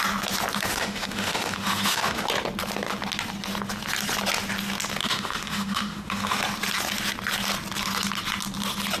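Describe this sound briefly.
A mouth close to the microphone chewing and crunching something, with crinkling, crackly clicks.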